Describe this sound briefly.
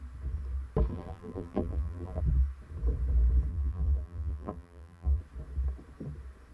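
Water sloshing against the hull of a moored Chris-Craft Speedster runabout, with an uneven low rumble that swells and fades.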